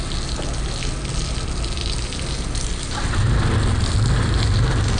Gongqian Rd., Gongguan Township - In front of the temple
traffic sound, In front of the temple, Small village, Binaural recordings, Sony PCM D100+ Soundman OKM II
Miaoli County, Taiwan